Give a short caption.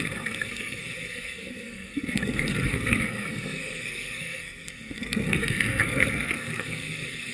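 Scuba diver breathing underwater through a regulator.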